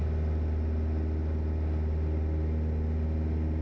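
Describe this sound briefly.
Single-engine light aircraft's piston engine and propeller running at low power, heard from inside the cockpit.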